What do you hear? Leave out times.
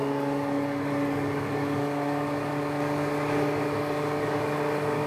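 Jaguar XK straight-six of a Tojeiro-Jaguar sports racer heard from the open cockpit at racing speed. The engine note climbs, drops at each gear change and climbs again several times.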